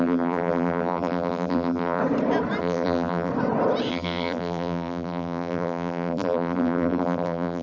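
Steady, distant noise of a MiG-29's twin turbofan jet engines flying a display, under indistinct nearby voices.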